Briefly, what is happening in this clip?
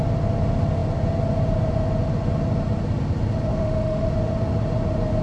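Mercedes-Benz O405NÜ bus's diesel engine running with a deep rumble, under a steady whine that slowly falls in pitch over the whole stretch.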